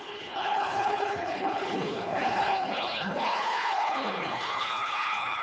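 Crowd cheering and shouting, many voices yelling at once without a break.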